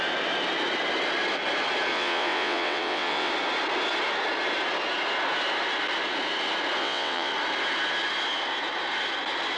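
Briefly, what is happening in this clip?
Jet airliner engines running with a loud, steady roar and high whine, as for a take-off.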